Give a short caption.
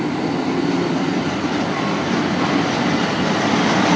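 Pair of coupled SBB electric locomotives running light past at low speed: steady rumble of wheels rolling on the rails and running gear, growing a little louder as the locomotives pass close by.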